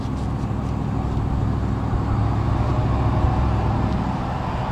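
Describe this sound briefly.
A motor vehicle's engine rumbling steadily, slowly growing louder.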